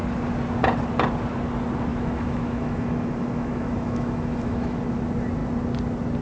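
Steady outdoor urban rumble over a rail yard, with a constant low hum. Two short, sharp knocks come close together about a second in.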